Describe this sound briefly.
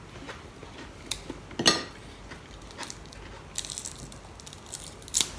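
A person chewing and biting crunchy fried dried fish (daing) eaten with rice by hand, with scattered sharp crunches and a tearing of the fish.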